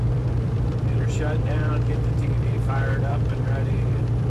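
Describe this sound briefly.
Steady low drone of a semi-truck's diesel engine and road noise heard inside the cab at highway speed, with a person's voice going on over it throughout.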